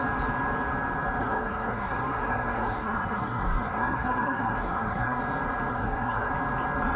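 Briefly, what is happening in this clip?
Steady hum with a constant whine, under faint irregular scraping and ticking of a stick stirring hardener into surfboard resin in a plastic tub.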